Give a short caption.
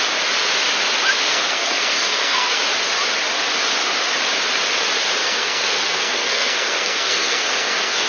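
Steady rush of a flowing river, an even, unbroken wash of water noise.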